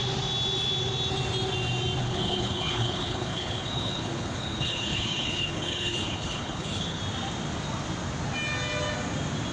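Dense city road traffic running steadily, with vehicle horns honking again and again, short high-pitched toots scattered throughout and a longer, lower horn about eight and a half seconds in.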